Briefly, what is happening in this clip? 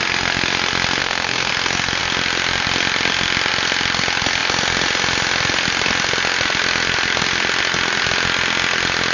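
DeWalt high-torque cordless impact wrench hammering a bolt on a torque test rig at full trigger in reverse during a max-torque test.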